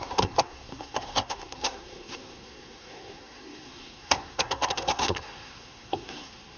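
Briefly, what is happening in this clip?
Wood chisel pushed by hand, paring fibres from a wooden tenon.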